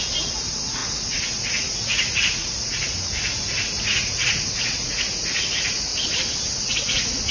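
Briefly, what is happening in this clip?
Forest birds and insects.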